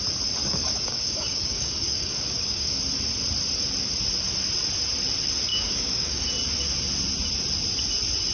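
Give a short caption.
Steady, high-pitched chorus of late-summer field insects.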